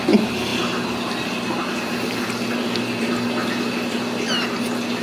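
A steady background hum, with two short loud sounds right at the start and a faint high mew from a Ragdoll kitten about four and a half seconds in.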